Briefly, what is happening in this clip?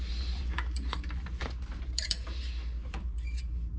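Metal clinking and clattering of a wrench on the nut and lever of a Lombardini engine's throttle control assembly as the lever is tightened onto its shaft.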